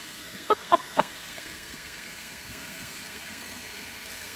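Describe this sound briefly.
Gold Eruption ground fountain firework burning with a steady hiss of spraying sparks.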